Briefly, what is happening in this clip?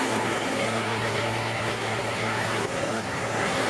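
Aircraft cabin noise in flight.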